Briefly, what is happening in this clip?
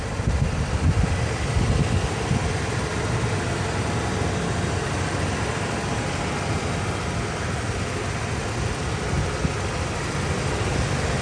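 A 1992 Ford F-350's engine idling steadily with the hood open.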